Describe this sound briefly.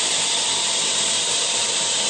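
Parrot AR.Drone 1.0 quadcopter's four electric motors and propellers whining steadily in flight, the pitch wavering slightly as it manoeuvres.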